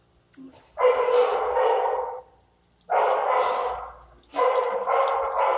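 Dog barking in a shelter kennel: three loud spells of barking, each lasting about a second.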